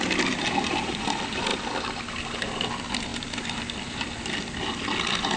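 Small wheels of a die-cast Hot Wheels Mustang dragster rolling and scuffing over a wooden surface as it is pushed by hand, with scattered light clicks and taps, a little louder about five seconds in.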